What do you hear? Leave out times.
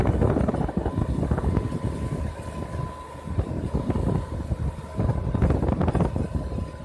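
Diesel engine of a 40 hp four-wheel-drive tractor running steadily under load as it pulls a disc plough through the soil.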